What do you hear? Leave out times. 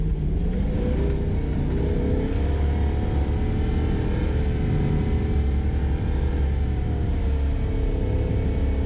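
A Chevy truck's 6.0 LS V8 pulling through snow, with a steady low rumble.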